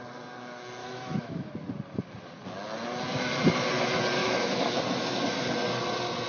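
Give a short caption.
The small scooter engine (a Peugeot Vivacity unit) of a Forshaga Shopper microcar revs up and eases off repeatedly as it is driven in circles.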